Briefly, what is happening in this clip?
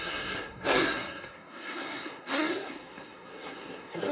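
A man's heavy, laboured breathing, close to the microphone.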